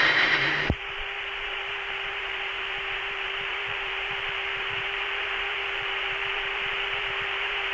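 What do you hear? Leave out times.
Radio static on an open channel.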